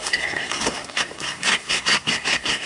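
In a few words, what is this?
hand saw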